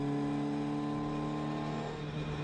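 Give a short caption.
Classic Mini Cooper S rally car's four-cylinder engine pulling steadily under way, heard from inside the cabin; its note climbs slightly.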